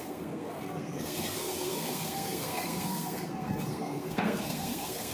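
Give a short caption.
Automatic band saw cutting machine for tissue paper rolls running.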